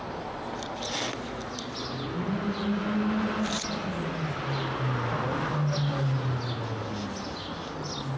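Small birds chirping in short, repeated high calls. Through the middle a low hum rises and then falls in pitch, and there is a sharp tick about three and a half seconds in.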